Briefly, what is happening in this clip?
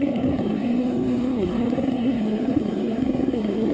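KTM EXC two-stroke dirt bike engine running under throttle while riding.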